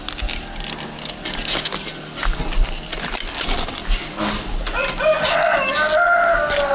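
A rooster crowing once near the end, a single arched call of about two seconds. Under it, scattered sharp clicks and clacks from an aluminium telescopic ladder being handled, its sections knocking together.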